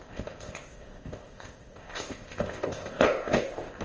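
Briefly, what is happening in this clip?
A LEGO set's cardboard box being opened, with scattered clicks and taps of the flaps.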